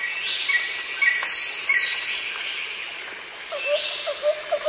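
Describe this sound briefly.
Nature ambience of birdsong over a steady, high insect hum.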